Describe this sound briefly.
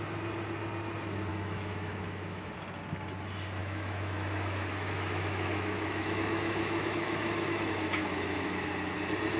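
Komatsu hydraulic excavator's diesel engine running steadily under load as it digs and swings, its pitch wavering with the work.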